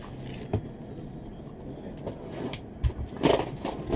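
Hands handling a cardboard trading-card box and its plastic wrapping: faint rustling and light taps, with a knock about three seconds in and a louder rustle just after it.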